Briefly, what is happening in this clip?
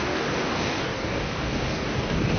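Gale-force cyclone wind with heavy rain.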